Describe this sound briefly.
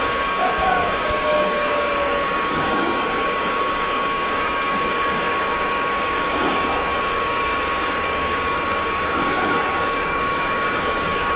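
Stearnel electric heat gun running, blowing hot air onto clear plastic: a steady hiss of air with a steady whine from its fan.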